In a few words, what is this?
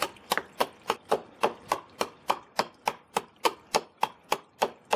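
file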